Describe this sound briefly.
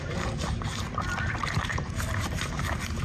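A stiff brush scrubbing a black binocular part in soapy water, stroke after stroke.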